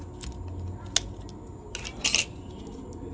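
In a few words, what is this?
phone handling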